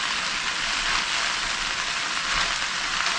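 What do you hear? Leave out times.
Chopped okra and salt fish frying in a little oil in an enameled cast-iron pan: a steady, even sizzle, with a spatula stirring through it now and then.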